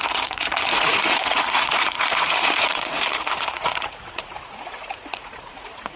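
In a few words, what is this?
plastic bag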